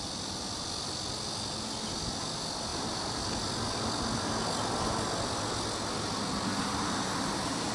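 Distant twin-engine wide-body jet airliner on final approach, its engine noise a broad rush that grows louder through the middle, over a steady high-pitched buzz of insects.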